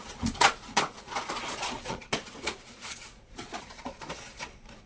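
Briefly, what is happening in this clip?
Cardboard trading-card boxes and packs being handled on a table: scattered taps, clicks and rustling.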